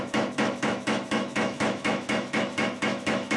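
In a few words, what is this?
power hammer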